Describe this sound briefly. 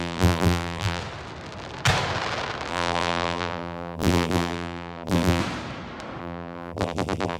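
Aerial fireworks shells bursting at close range, loud bangs in quick irregular succession, some in rapid clusters.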